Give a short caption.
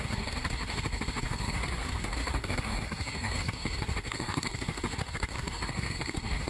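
Steady rush of high-speed air through an indoor vertical wind tunnel's flight chamber.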